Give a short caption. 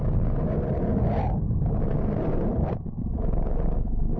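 Space-sound track presented as the 'sound' of the planet Mercury: a loud, deep, rumbling roar of noise that starts abruptly, with a hissier upper layer that cuts in and out several times.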